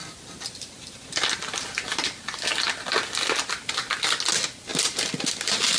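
Packing wrap crinkling and crumpling as it is pulled off a drink can being unpacked, in irregular rustling bursts that start about a second in and are loudest near the end.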